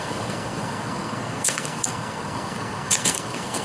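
Gerber flint-and-steel fire starter scraped along its rod in two quick strikes about a second and a half apart, each a brief pair of rasps. The first strike fails; the second throws sparks that light wax-soaked jute tinder.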